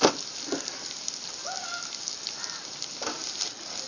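Battered chicken pieces stir-frying in hot oil in a non-stick frying pan: a steady sizzle broken by a few sharp knocks, the loudest just after the start.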